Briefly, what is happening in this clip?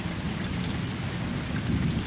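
Rolling thunder from a passing thunderstorm system over steady rain.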